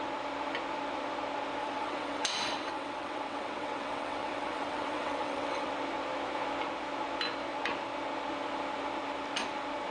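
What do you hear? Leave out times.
A steady hum of several held pitches, with a few sharp metal knocks.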